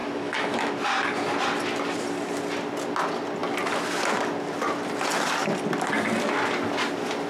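Plastic blister packs and small parts being picked up and handled, giving irregular crinkles, clicks and light knocks, over a steady low hum.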